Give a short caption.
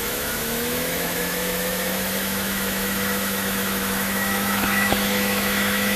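Mercury 7.5 hp twin-cylinder two-stroke outboard running in a test barrel after a water pump and gasket change.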